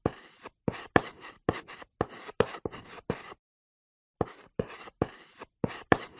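Chalk writing on a blackboard: quick scratching strokes, about three a second, with a brief pause about three seconds in before the writing goes on.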